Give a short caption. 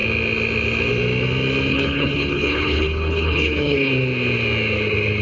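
YCF 125cc four-stroke single-cylinder pit bike engine heard from onboard at racing speed, its pitch climbing under acceleration and falling off into corners several times.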